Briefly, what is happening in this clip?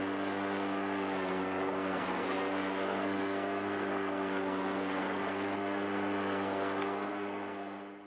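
AL-KO Classic 3.82 SE electric lawn mower, its freshly sharpened blade refitted, switched on and mowing grass.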